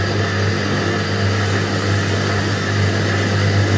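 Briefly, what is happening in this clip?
Indesit front-loading washing machine running in its wash cycle, a steady low hum as the drum turns the laundry slowly.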